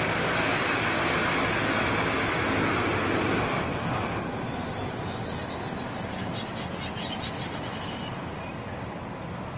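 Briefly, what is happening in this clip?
Loram rail grinder's grinding wheels cutting down the top of the rail: a loud, steady, harsh grinding hiss.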